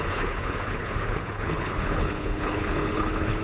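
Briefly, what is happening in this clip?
Triumph Speed Triple's three-cylinder engine running while riding at a steady cruise, under a steady rush of wind and road noise, the engine note rising slightly a couple of times.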